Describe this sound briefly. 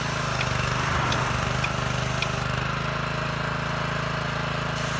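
Walk-behind road line-marking machine's small single-cylinder petrol engine running steadily, powering the paint sprayer while a white road line is laid.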